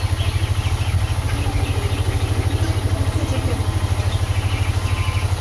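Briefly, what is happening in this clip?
An engine running steadily, heard as a low, rapid, even pulsing.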